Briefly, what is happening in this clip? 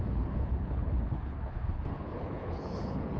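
Steady low outdoor rumble.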